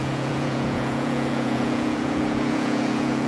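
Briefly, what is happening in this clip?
Pilot boat's engines running at speed, a steady, even drone over the hiss of wind and spray from its bow wave.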